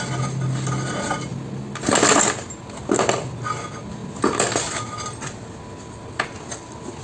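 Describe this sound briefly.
Loose copper transformer winding wire being pressed and shifted by hand, with scattered metallic rustles and light clinks.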